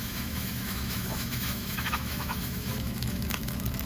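Dolsot bibimbap sizzling and crackling in a hot stone bowl as a spoon mixes it, with a few light scrapes of the spoon. A steady low rumble runs underneath.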